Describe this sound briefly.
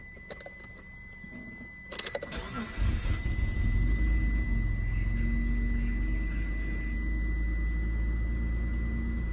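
Dodge Stealth R/T's naturally aspirated 3.0-litre V6 started on its stock exhaust.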